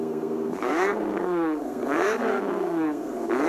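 Car engine idling, then revved three times, its pitch climbing and falling back with each rev.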